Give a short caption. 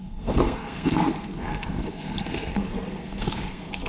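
Footsteps crunching through dry brush and dead leaves, with twigs and branches rustling and snapping underfoot.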